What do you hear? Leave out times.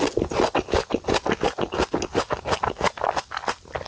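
Close-miked chewing of a big mouthful of leafy ssam wrap with spicy stir-fried chicken: steady, irregular crunches of the greens and wet mouth clicks.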